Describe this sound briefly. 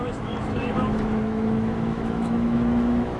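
Ferrari 458 Italia's 4.5-litre V8 heard from inside the cockpit at speed on track.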